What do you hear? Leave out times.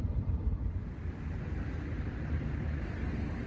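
Road noise heard from inside a moving car: a steady low rumble of tyres and engine.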